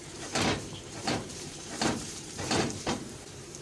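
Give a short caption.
Slotted spatula swiping over a paratha on a hot tawa, spreading ghee.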